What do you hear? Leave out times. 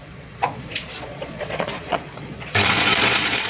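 Electric arc welding on a drive-shaft yoke joint.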